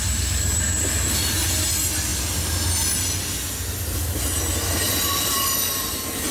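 Amtrak passenger train with Superliner bilevel cars passing close by: a steady heavy rumble of wheels on the rails with high-pitched wheel squeal.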